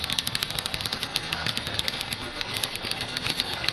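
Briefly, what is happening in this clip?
Speed bag being punched in a fast, steady, unbroken rattle, the leather bag rebounding off its wooden board between blows.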